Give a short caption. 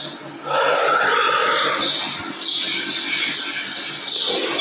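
Birds chirping in the trees.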